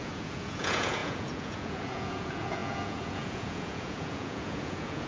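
Steady running noise of a PNR passenger train moving away along the track, blended with street traffic. A short loud burst of hiss comes about half a second in.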